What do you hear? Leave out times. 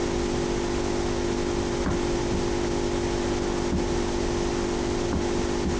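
Steady electrical hum and hiss of room tone.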